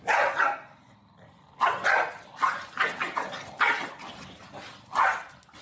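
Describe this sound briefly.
Corgi barking repeatedly.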